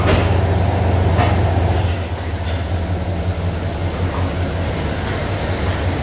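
Ford 351 High Output V8 pickup engine running at a steady idle through its stock muffled exhaust, with a few short clunks over the rumble.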